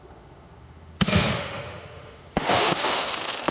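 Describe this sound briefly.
Black Cat Quad Power consumer firework cake firing its shots.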